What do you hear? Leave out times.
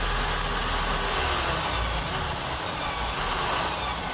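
Power drill boring a hole through a Perspex windscreen: a steady high whine over a harsh, continuous cutting hiss.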